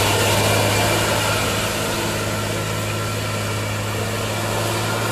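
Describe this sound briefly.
Hino Ranger three-axle dump truck's diesel engine running at a steady pitch as the truck pulls away.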